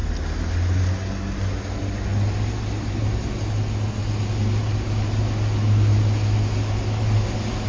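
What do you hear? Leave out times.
Boat's outboard motor running steadily, with water noise along the hull.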